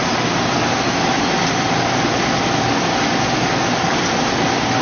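Steady ventilation and equipment noise: a constant hiss with a faint steady whine in it.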